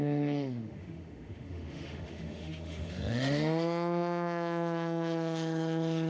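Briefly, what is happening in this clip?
Petrol twin engine and propeller of a giant-scale RC model aircraft. It runs steadily.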